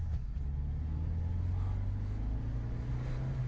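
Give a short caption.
Ford Focus ST's turbocharged 2.0-litre four-cylinder engine heard from inside the cabin while driving.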